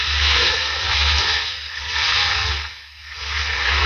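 Bath tap running into a bathtub as it fills: a faint hiss of falling water that swells and fades, with a low rumble underneath.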